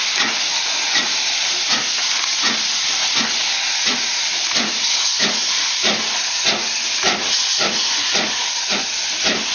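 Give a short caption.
Four-cylinder LMS Princess Coronation class steam locomotive No. 6233 Duchess of Sutherland pulling away with a passenger train. A steady hiss of steam runs under an even exhaust beat that quickens as the engine gathers speed.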